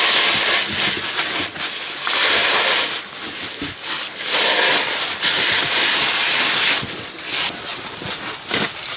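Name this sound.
clothing on rock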